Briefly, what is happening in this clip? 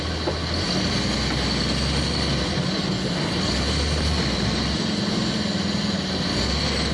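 Cummins ISC inline-six diesel of a 1999 Nova Bus RTS, heard from inside at the rear, idling steadily.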